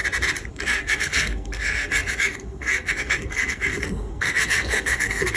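Small paintbrush dabbing and stroking paint onto cardboard: faint, quick scratchy bristle strokes in short runs separated by brief pauses.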